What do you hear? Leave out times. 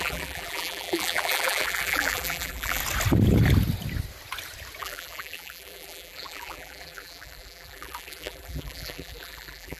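River water sloshing and swirling around a man's waders as he wades thigh-deep through the current.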